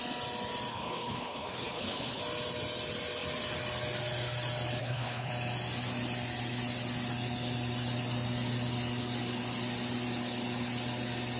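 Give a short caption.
Hexagon paper tube machine running steadily, a constant mechanical noise of motors and drive with a low hum and a high hiss.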